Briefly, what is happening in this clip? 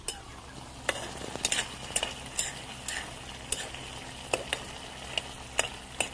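A metal spoon stirring and scraping thick pork curry in a metal pan, clinking against the sides over a low sizzle from the frying curry.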